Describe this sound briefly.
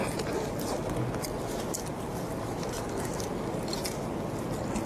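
A large crusty cream puff being torn apart by gloved hands: scattered small crackles of the crisp cookie crust and soft squishes of the cream filling, over a steady low background hiss.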